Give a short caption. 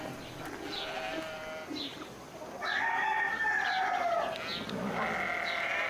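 Farmyard animal calls overlapping.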